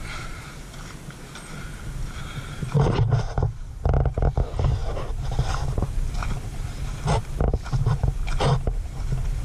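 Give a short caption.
Footsteps crunching on a loose gravel dirt road, with wind rumbling on the microphone.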